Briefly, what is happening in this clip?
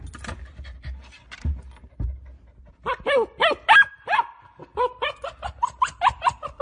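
A dog barking in rapid volleys.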